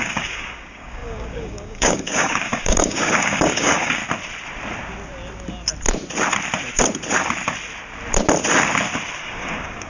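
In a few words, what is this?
rifle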